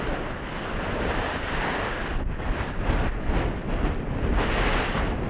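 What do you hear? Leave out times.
Heavy wind buffeting on a helmet-mounted camera's microphone while riding a polo pony at speed, a dense rumbling roar that swells and dips.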